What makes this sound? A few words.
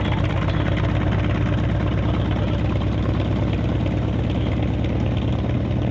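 aircraft engine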